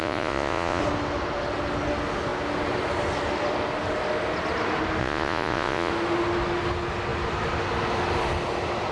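Airbus A320-232's IAE V2500 turbofan engines running at taxi power as the airliner rolls toward the runway: a steady engine rush with a few held tones, one of them rising slightly in pitch about halfway through.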